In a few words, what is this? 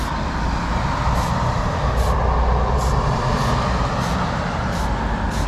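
spray can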